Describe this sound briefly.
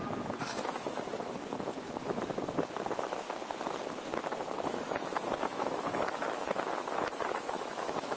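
City street traffic heard from a moving bicycle.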